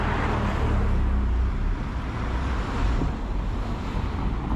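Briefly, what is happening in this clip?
Street traffic.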